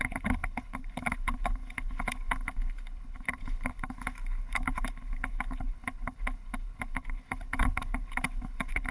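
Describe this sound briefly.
GoPro HD camera mount rattling without let-up as a mountain bike rolls down a gravel track, over tyre crunch and a low rumble.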